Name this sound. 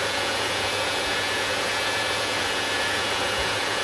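hair dryer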